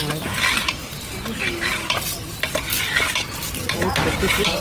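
Hand-cutting blocks of boiled egg on bonti blades (curved blades fixed to a foot-held stand): a soft scraping with irregular sharp clicks and taps of blade, egg and steel trays, about a dozen in all.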